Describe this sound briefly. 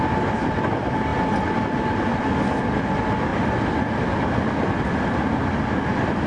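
Hankyu 8000 series electric train with Toshiba GTO-VVVF traction equipment running at speed: a steady rumble of wheels on rail with a whine from the drive that slowly sinks in pitch.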